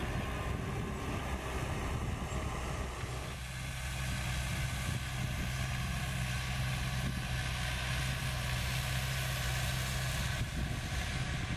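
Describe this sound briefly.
New Holland TD95D tractor's diesel engine running steadily under load while pulling a 44-disc Tatú offset harrow through soil.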